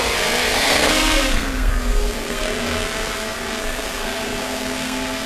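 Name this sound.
vehicle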